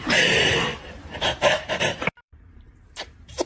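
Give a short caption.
A person laughing.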